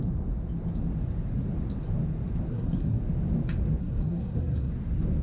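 Heavy rain pouring down on a balcony and its roof: a dense, steady rush with a strong low rumble, dotted with many sharp splats of drops.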